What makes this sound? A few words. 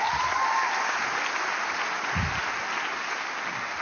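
applause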